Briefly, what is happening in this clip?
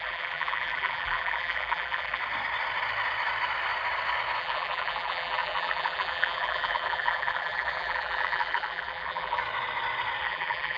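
HO scale diesel locomotive model running with its sound decoder playing diesel engine sound through its small speaker, over the clatter of its wheels and drive on the track.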